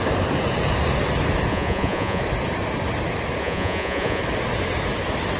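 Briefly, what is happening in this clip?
Steady rush of ocean surf breaking and washing over rocks, with wind rumbling on the microphone.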